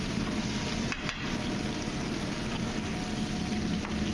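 Beef short ribs sizzling steadily as they brown in a hot pan, fat rendering out of the meat. A little over a second in, two sharp clicks as metal tongs knock against the pan while turning the ribs.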